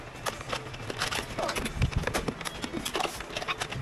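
Irregular small clicks and taps of hands handling an Asus X756U laptop's plastic bottom case and its open memory compartment, over a faint steady low hum.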